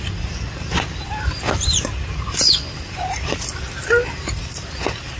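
Short, scattered animal chirps and squeaks, one falling in pitch, mixed with a few sharp clicks.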